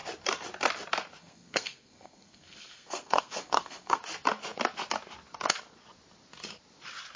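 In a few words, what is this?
scissors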